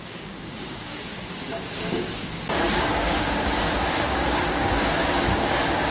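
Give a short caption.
Steel screws churning in a belt-driven spinning drum: a steady rushing rattle over a low motor rumble.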